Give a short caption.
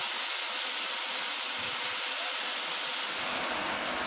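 Automated aluminium die-casting cell running: a steady, loud hiss of air.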